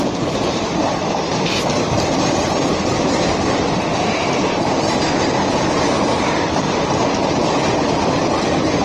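Passenger train on the tracks beside a station platform: a steady rumble of wheels on rails with a few light clicks.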